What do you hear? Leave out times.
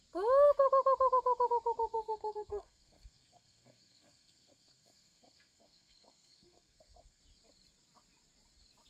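Farmyard chickens calling.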